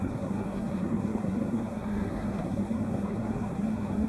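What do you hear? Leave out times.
Steady low machine hum at an even level.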